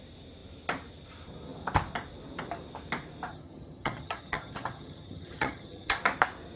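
A table tennis rally: the plastic ball clicks sharply off the paddles and the table, in quick irregular runs of hits. Crickets chirp steadily underneath.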